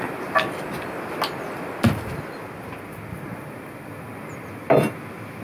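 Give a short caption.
Stones being handled and dropped on a stone cellar floor: scattered single knocks and clinks.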